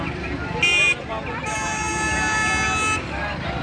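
Vehicle horns honking from traffic held up by a road blockade: a short, high toot about a second in, then a longer blast of about a second and a half at a different pitch, over crowd chatter.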